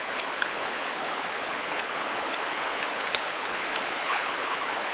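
Steady hiss of ocean surf washing onto the beach, with a few faint clicks.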